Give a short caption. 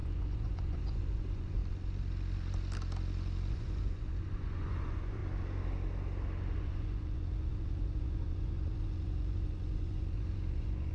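Honda Hornet CB600F's inline-four engine idling steadily.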